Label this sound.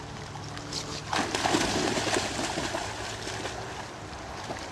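dog splashing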